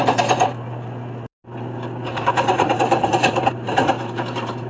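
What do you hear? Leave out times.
Wood lathe running with a steady motor hum while a gouge cuts a spinning black walnut blank, the cutting coming in rapid repeated scraping strokes with short gaps.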